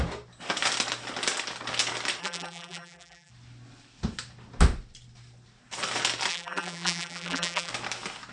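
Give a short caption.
Plastic bag of shredded mozzarella crinkling in several bursts as the cheese is shaken out over a pizza, with a couple of sharp taps in between.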